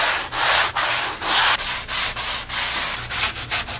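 Hand sanding painted wooden door trim with a sanding sponge, a scratchy back-and-forth rasp at about two to three strokes a second that turns into shorter, quicker strokes near the end. This is scuff-sanding of the old paint so that the new coat will bond.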